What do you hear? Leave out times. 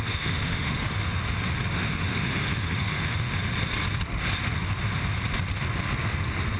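Freefall wind rushing over a body-mounted camera's microphone, a steady loud roar with no let-up.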